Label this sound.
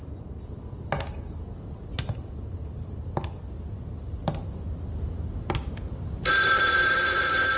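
telephone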